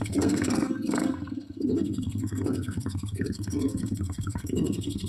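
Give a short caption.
Dirt bike engine heard close up from its own handlebars, running at low revs with a pulsing hum.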